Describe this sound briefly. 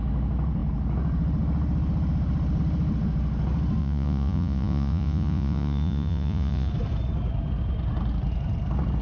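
Harley-Davidson V-twin motorcycle engine running steadily at low speed while riding.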